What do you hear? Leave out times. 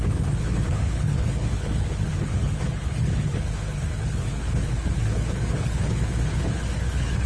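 Steady engine and cabin rumble of an old Mahindra 4x4 jeep, heard from inside while it drives along a rough dirt track.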